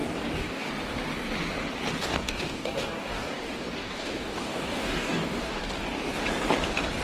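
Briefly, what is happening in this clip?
Mountain bike on Schwalbe Ice Spike studded tires riding over packed snow: a steady rushing noise of tires on snow and wind on the microphone, with scattered clicks and a few louder knocks from bumps in the trail.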